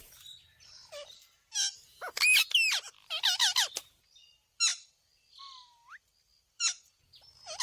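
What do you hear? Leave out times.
Caged ringneck parakeets calling: clusters of shrill chirps and squawks that swoop up and down in pitch, with a single rising whistle in between.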